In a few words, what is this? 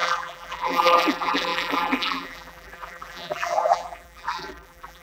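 water splashing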